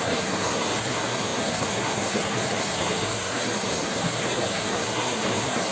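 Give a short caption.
Shallow, rocky mountain stream rushing over stones and small rapids: a steady, unbroken rush of water.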